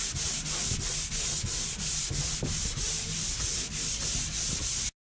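Sandpaper on a hand sanding block rubbed back and forth over a wooden tabletop, about three strokes a second, to take down its scratched finish before staining. The sound cuts off suddenly near the end.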